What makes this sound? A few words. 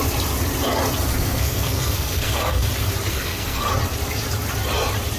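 shower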